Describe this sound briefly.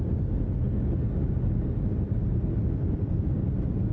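Boeing 737-700 cabin noise heard from over the wing: the CFM56 turbofans running and the airliner rolling on the ground, a steady deep rumble.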